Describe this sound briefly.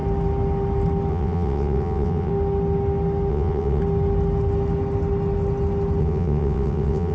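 Airbus A319 cabin noise heard from a window seat.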